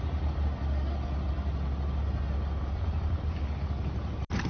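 Engine of a converted former American school bus running as the bus drives slowly past at close range: a steady low rumble, with a brief dropout near the end.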